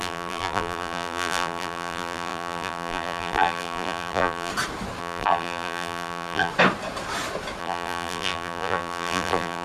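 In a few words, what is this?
barrel staves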